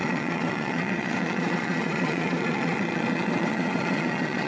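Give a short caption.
Steady engine-like running sound of a radio-controlled 1/8-scale airport crash tender model.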